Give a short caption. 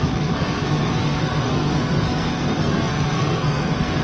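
An ÖBB Railjet train standing at a station platform, giving off a steady hum with a low tone running through it and no change in pitch.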